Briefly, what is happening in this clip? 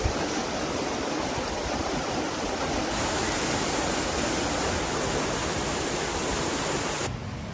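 Fast-flowing creek of white water rushing past, a steady noise.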